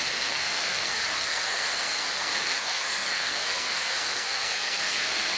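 Steady, even hiss of running water from the creek below the waterfall.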